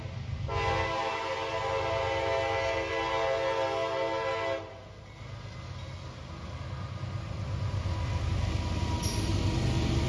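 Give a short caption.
Air horn of a CSX GE ES44DC diesel locomotive sounding a chord.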